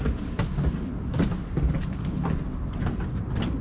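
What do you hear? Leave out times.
Footsteps on wooden stairs and decking.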